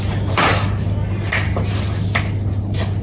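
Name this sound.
footsteps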